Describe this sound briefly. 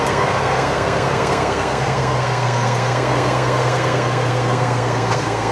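A fire department tanker truck's engine running as the truck drives slowly, heard from inside the cab.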